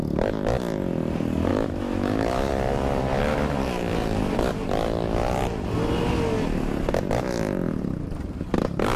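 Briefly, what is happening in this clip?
Single-cylinder Yamaha Raptor ATV engines revving up and down over and over as the quads ride a dirt trail. Sharp knocks and rattles run through it.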